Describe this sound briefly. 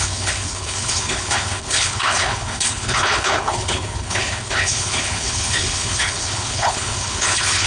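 Onions, zucchini and mushrooms sizzling on a hot Blackstone flat-top griddle. A knife and a metal spatula clack and scrape against the steel plate over and over.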